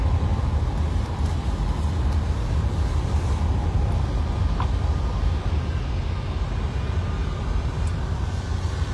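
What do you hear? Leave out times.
Car interior noise while driving on an unpaved dirt road: a steady low rumble from the tyres and engine, with a few small knocks along the way.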